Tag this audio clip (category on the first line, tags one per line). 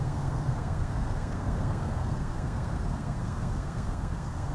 Soundscapes > Nature
Dendrophone
weather-data
alice-holt-forest
raspberry-pi
natural-soundscape
modified-soundscape
phenological-recording
nature
sound-installation
soundscape
data-to-sound
artistic-intervention
field-recording